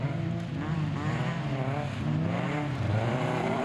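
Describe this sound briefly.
Autocross race car engines revving hard, the pitch climbing and dropping again and again as the cars race round the track.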